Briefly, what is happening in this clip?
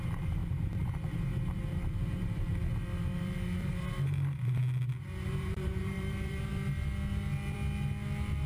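Spec Miata race car's four-cylinder engine running hard, its note slowly rising in pitch as it accelerates.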